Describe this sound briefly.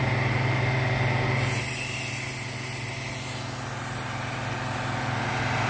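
An engine idling steadily, from the rail maintenance equipment beside the tracks.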